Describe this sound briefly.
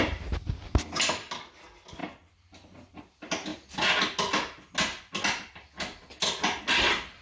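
Pry bar clinking and scraping against a steel motor mount bolt and bracket as the bolt is levered out of the mount: a run of sharp irregular metal clanks.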